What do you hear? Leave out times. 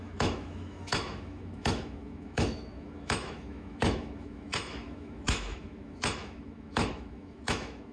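Hand hammer forging a red-hot steel knife blank (aircraft-bolt steel) on an anvil.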